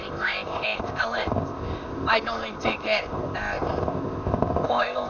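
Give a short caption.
A woman talking over the steady engine and road noise of a moving car, heard inside the cabin.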